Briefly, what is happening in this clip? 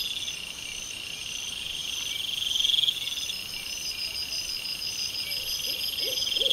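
Night insects calling.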